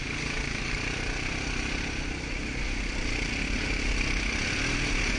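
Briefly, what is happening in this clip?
Quad bike engine running under way over a rough, muddy trail.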